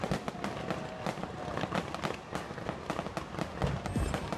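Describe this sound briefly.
Aerial fireworks display going off.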